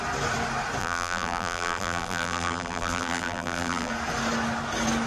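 Heavy rubber-processing machinery running with a steady rumble and a low hum, swelling louder about a second in.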